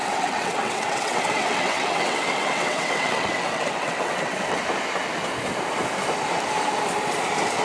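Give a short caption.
Indian Railways Kolkata suburban EMU local train running past at speed.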